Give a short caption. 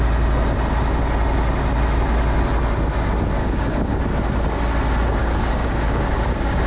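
Wooden riverboat's inboard engine running steadily under way: a loud, even drone with a heavy low rumble.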